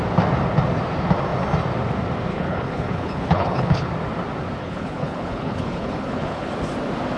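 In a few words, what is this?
steam locomotive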